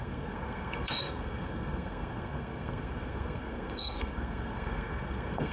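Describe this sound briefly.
Canon imageRUNNER Advance C5035 copier's numeric keypad being pressed, each key giving a click and a short high beep of key confirmation: five presses at uneven intervals, the last fainter.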